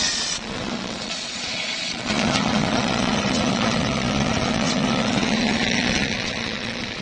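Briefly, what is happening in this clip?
Engine-driven home-built circular sawmill running steadily, its big blade cutting through mahogany: a constant engine drone with the hiss of the blade in the wood over it.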